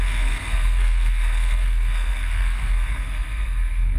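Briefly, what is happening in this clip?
Audi quattro's turbocharged five-cylinder engine pulling hard on a twisty road.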